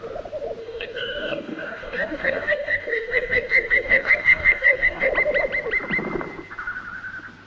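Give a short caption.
Forest birdsong with several birds calling.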